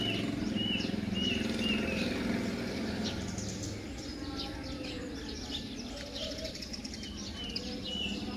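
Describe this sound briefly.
Outdoor birdsong.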